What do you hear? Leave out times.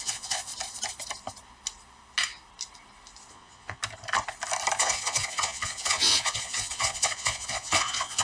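Small screwdriver driving screws into a gaming laptop's plastic bottom cover: several runs of fine rapid ticking and scraping, with a few single sharp clicks between them.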